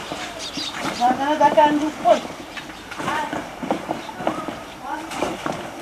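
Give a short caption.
Rural yard ambience with indistinct voices in the background.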